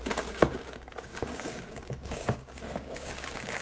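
Cardboard packaging and a plastic bag rustling and crinkling as the box is opened and its contents are pulled out, with a few sharp clicks of handled card.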